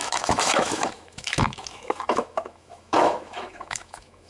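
Cardboard trading-card box being opened and handled: a string of light taps, clicks and scrapes, with louder thumps about one and a half seconds in and again about three seconds in.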